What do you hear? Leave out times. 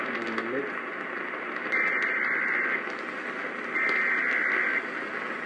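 An Emergency Alert System broadcast on an AM radio, heard through its speaker under heavy static from weak reception of a distant station. A voice comes first.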